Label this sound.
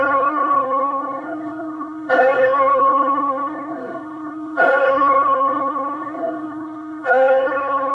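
church bell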